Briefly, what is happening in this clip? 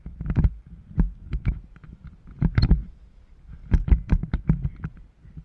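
Irregular knocks, thumps and rustles close to a head-mounted camera as a paraglider pilot walks over the launch matting and handles the wing and its lines.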